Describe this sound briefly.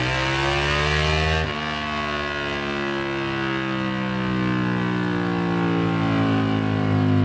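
Yamaha V-Max 1700's V4 engine through Delkevic Mini slip-on silencers, revving and accelerating with the pitch climbing and falling several times, with breaks between runs.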